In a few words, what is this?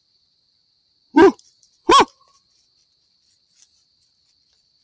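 bark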